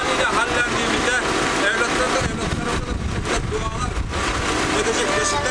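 A man's voice reciting an Arabic prayer (dua) aloud in long, drawn-out phrases, over a constant low rumble.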